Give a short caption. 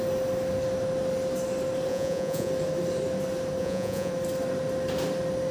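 Steady machine hum in a machine shop, one unbroken held tone over a low rumbling noise.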